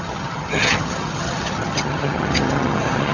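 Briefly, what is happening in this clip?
Spirit level being laid and slid on a bluestone slab.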